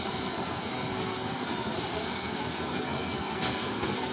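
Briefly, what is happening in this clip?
Paddy combine harvester's engine and machinery running steadily, growing gradually louder.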